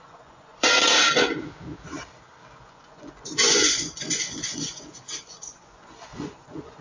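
Dry fine vermicelli rustling as a hand rubs and tosses it in a glazed clay dish, with two sharp clinks against the dish, about half a second in and about three and a half seconds in, each followed by quick, rhythmic rubbing strokes.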